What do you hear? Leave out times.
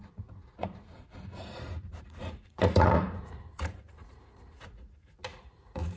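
Leatherwork handling on a wooden workbench: a pocketknife scraping and trimming wet leather, with rubbing and a few sharp taps.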